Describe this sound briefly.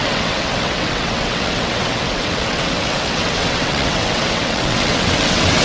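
Heavy ocean surf breaking and washing in over rocks.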